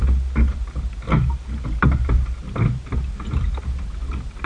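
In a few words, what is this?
kayak hull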